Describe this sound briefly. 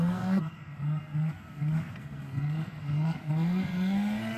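Snowmobile engine revving.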